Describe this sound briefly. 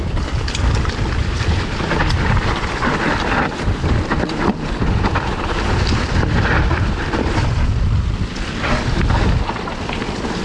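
Wind buffeting the microphone over the sound of mountain-bike tyres rolling fast over a dirt and leaf-covered trail, with scattered rattles and knocks from the bike.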